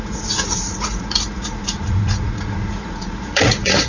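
A wooden spoon stirring soup in a cooking pot, with light scraping and small clicks, then two sharp knocks of utensils against the pot about a third of a second apart near the end.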